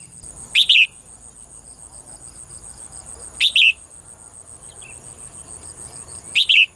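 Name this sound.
bulbul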